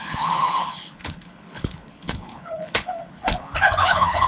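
Ducks giving raspy quacks, one in the first second and another near the end, with a series of sharp clicks in between.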